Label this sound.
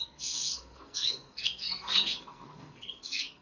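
songbirds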